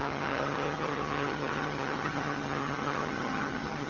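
Steady mechanical hum with a few held tones, fan-like, with no sudden events.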